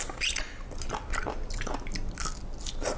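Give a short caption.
A person chewing crunchy food close to a clip-on microphone: dense, irregular crunching and popping clicks with wet mouth sounds, continuing without pause.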